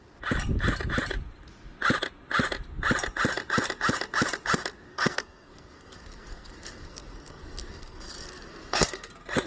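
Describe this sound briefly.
Jing Gong AR36C airsoft electric gun firing BBs, mostly in single shots.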